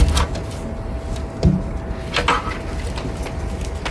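A few wooden knocks and bumps, about four, from a timber window sash being handled and shifted in its case; the first is the heaviest.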